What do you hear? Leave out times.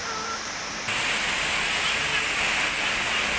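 Heavy rain pouring steadily.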